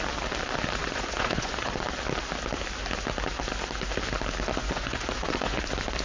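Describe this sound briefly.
Heavy rain falling in a forest: a steady hiss of rainfall thick with many sharp individual drops striking.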